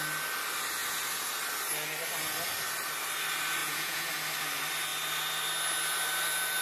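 Polymake 400 W electric hand blower running steadily at full speed: a high motor whine and low hum over rushing air.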